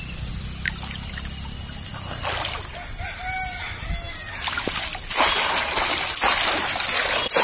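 Shallow pond water splashing as a person wades and works a fishing net through it: a run of sharp splashes about a second apart in the second half. Before that, a rooster crows faintly in the background.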